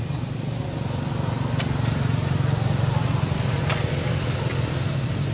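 Steady low drone of a running engine, with a few faint clicks.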